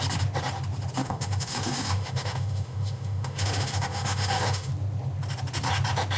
Writing with pencil
draw, drawing, paper, pen, pencil, scribble, scribbling, write, writing